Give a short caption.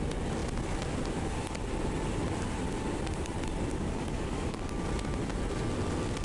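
Heavy, steady wind noise on a helmet-mounted microphone from a Bajaj Pulsar NS200 held flat out at about 150 km/h indicated on a downhill, with the single-cylinder engine running at high revs underneath.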